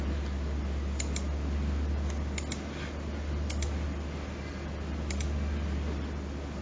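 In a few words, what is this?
computer mouse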